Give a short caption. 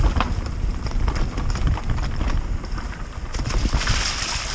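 Norco Aurum downhill mountain bike ridden fast down a dirt trail: wind on the microphone, a low rumble and short knocks and rattles as it rolls over roots and rocks.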